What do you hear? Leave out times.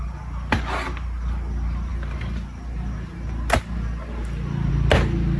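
Hand hoe striking into clay soil among stones, about seven irregular blows, several with a sharp clink of metal on rock.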